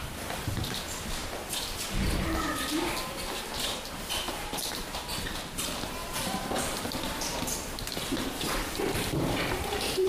Recording of some childrin walking through the school.